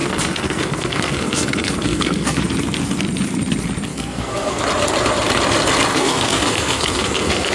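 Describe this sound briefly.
Small garden-railway train running along its track: a steady mechanical whirr with fine, rapid clicking from the wheels on the rails.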